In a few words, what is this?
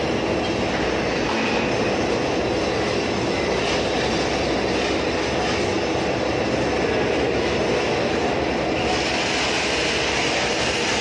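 construction site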